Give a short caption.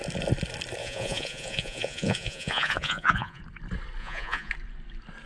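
Water splashing and gurgling as a diver goes under beside a dock piling, with two long stretches of muffled underwater hiss and crackle, each begun and ended by a splash.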